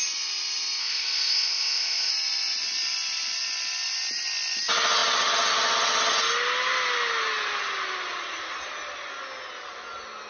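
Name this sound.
circular saw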